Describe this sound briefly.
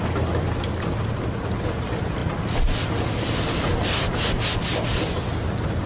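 Layered room ambience: a low steady hum with scattered faint clicks.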